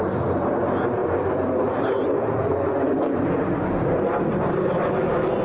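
F-35A Lightning II's Pratt & Whitney F135 jet engine, a loud steady roar of jet noise with no letup.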